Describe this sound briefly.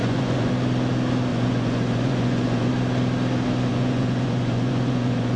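Single-engine propeller airplane's engine and propeller heard from inside the cockpit: a steady, low drone with a strong hum and its overtone, holding constant power.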